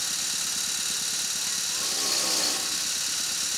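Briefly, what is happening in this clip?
A generator engine and an electric chaff cutter running together, chopping straw.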